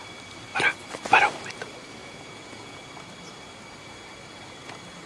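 A dog barking twice in quick succession, about a second in.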